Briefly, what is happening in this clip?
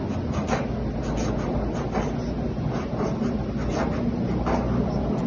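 Felt-tip marker writing on paper: faint scratchy strokes at irregular intervals.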